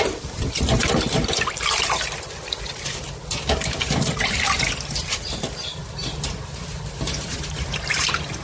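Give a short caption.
Water splashing over baby cabbage leaves being rinsed by hand in a stainless steel mesh strainer in a sink.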